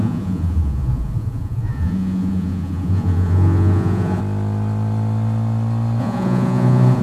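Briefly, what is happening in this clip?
Benelli TNT 125's single-cylinder four-stroke engine running under way, heard from the rider's seat.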